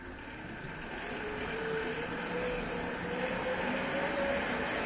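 Wattbike indoor trainer's flywheel and air fan whirring as it is pedalled, a steady whine that comes in about a second in and rises slowly in pitch over a rushing hiss.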